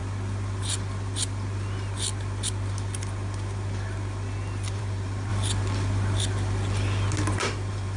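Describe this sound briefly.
Small scissors snipping through strands of wool yarn: a string of short, crisp snips at an uneven pace.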